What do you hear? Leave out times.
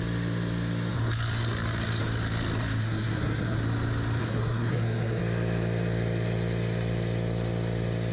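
Vermeer BC700 wood chipper's engine running steadily at high speed.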